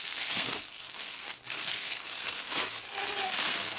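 Plastic bubble-wrap pouch crinkling in the hands as a camera body is slid out of it, in a run of crackly bursts with short pauses.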